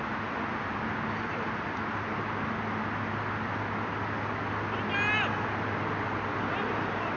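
Soccer players calling out on the field over a steady outdoor noise with a low hum. One loud shout about five seconds in.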